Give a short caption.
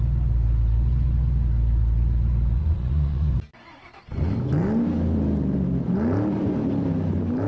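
Car engine idling steadily with a low tone.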